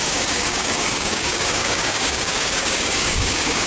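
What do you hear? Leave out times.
Steady rush of a waterfall.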